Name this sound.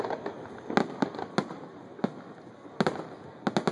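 fireworks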